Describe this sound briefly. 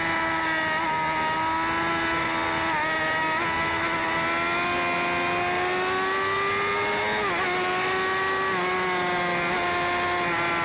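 Sport motorcycle engine running at high revs at speed, with rushing wind noise; the engine pitch rises and falls slowly and dips sharply a few times.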